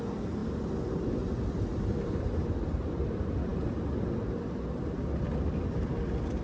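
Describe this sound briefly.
Automatic tunnel car wash heard from inside the car: water spray and spinning cloth brushes washing over the body and glass, over a steady low rumble and hum of the wash machinery.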